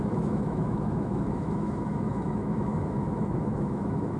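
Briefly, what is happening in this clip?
Car engine and cabin noise heard from inside the car, a steady low drone with a faint constant whine.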